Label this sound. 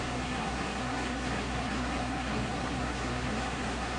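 diesel locomotive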